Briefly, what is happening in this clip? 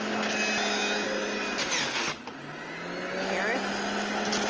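A Breville Juice Fountain centrifugal juicer runs at its highest speed with a steady motor hum while hard produce is pushed down its feed chute and shredded.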